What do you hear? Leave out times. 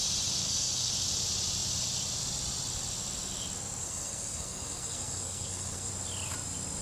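Insects shrilling in a steady high thin tone.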